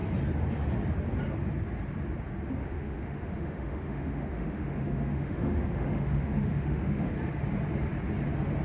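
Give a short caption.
MBTA Red Line subway car running at speed through a tunnel, heard from inside the car: a steady, loud rumble of wheels on rail.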